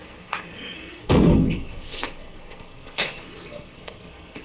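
A sharp knock, then a loud heavy thud that rings out low and dies away over about half a second, then another sharp knock.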